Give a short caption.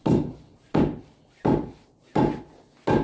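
Hammer blows tapping a steel block anvil down onto a log stump through a glove laid on its face to soften the noise.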